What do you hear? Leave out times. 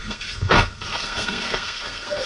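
Two knocks.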